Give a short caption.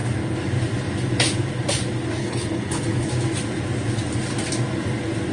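Dishes, pots and utensils being handled at a kitchen counter: scattered knocks and clinks.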